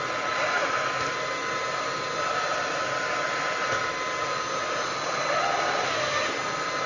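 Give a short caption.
Xiaomi G11 cordless stick vacuum switched on, its motor whine rising as it spins up.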